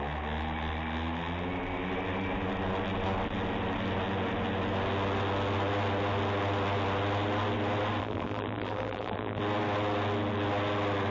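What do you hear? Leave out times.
A tricopter's three motors and propellers, heard from the camera mounted on the craft.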